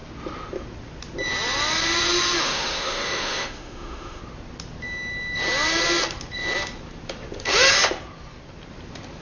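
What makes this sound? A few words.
cordless drill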